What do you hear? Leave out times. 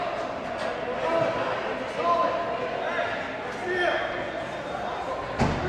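Hockey pucks and sticks knocking against the rink boards and glass, echoing in a large ice arena.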